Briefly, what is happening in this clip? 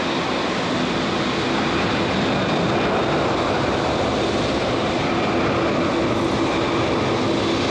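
Boeing 787-9 airliner's GEnx turbofan engines running at taxi power: a steady jet hum and rush with a held tone.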